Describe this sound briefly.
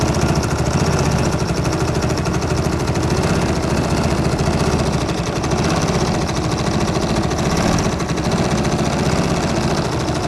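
Industrial sewing machine (Consew) stitching a zipper onto canvas.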